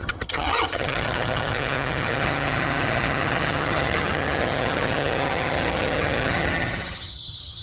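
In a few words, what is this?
vehicle engine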